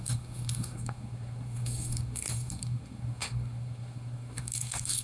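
Metal link bracelet of a Bulova wristwatch clicking as it is turned over in the hand: scattered small metallic clicks, the sharpest about a third of half a second in and a quicker run near the end, over a steady low hum.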